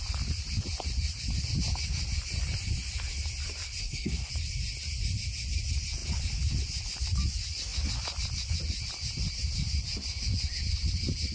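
Insects shrilling steadily in dry summer grassland, a fine, fast, high-pitched pulsing that never lets up. Under it, wind rumbles irregularly on the microphone.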